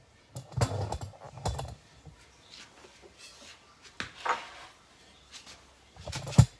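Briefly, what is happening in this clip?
Scattered light knocks and clicks of objects being handled.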